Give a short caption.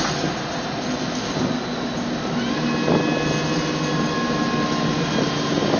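MAN 18.240 LF single-deck bus heard from inside the cabin while under way.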